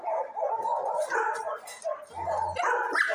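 Shelter dogs barking in their kennel, one call after another with only brief gaps.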